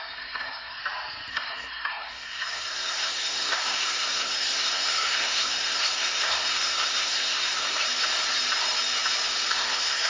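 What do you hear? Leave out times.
Sound-equipped model PRR T1 4-4-4-4 steam locomotive.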